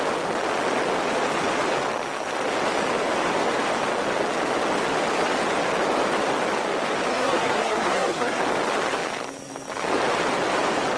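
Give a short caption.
Twin-propeller electric RC plane in flight, heard from a camera mounted on its fuselage: a loud, steady rush of propeller noise and airflow.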